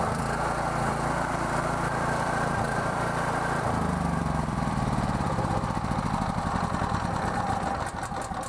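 A Vanguard gasoline engine on a Porter-Cable 5500-watt portable generator runs steadily with no load just after a recoil start. Its pitch shifts slightly about three and a half seconds in, and it gets somewhat quieter near the end.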